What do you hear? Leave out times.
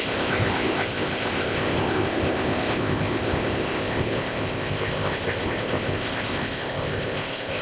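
Mixed freight train's cars rolling past: a steady loud rumble of wheels on rail with a high-pitched squeal from the wheels now and then.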